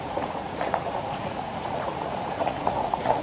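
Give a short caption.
Tires of a heavily loaded truck rolling slowly over a gravel driveway: a steady crackle of stones crunching and popping.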